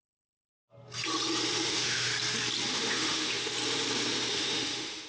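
Water running from a restroom sink faucet into the basin, with splashing as someone washes their face. It starts abruptly about half a second in and cuts off shortly before the end.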